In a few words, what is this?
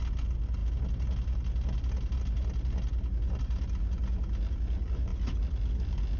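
car engine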